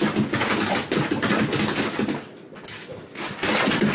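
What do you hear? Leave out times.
Blue pit bull frantically chasing a laser dot over a wooden floor: claws scrabbling and clicking on the boards in bursts, with the dog whining, and quieter lulls between the dashes.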